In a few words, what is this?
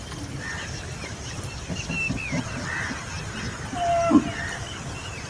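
animal calls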